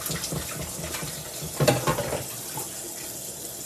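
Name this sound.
water tap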